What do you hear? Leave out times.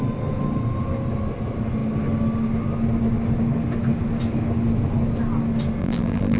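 Siemens Avenio tram's electric drive whining up in pitch as it pulls away, running at speed with the wheels rumbling on the rails.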